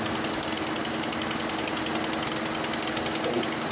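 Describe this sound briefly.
An engine running steadily, a continuous even chatter of rapid regular pulses over a low hum.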